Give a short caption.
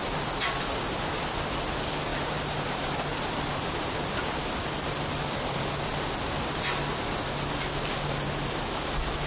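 Forest ambience: a steady, high-pitched chorus of insects such as crickets trilling without a break, over a low, even hum, with a few faint short ticks or chirps here and there.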